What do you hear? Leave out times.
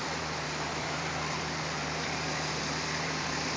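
Diesel locomotive engine running steadily with a low, even hum as the locomotive rolls slowly up to the coaches for coupling.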